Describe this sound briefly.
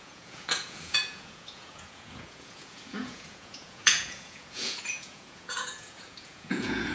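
Cutlery clinking and scraping against plates during a meal.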